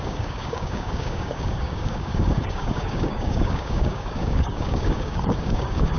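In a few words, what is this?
wind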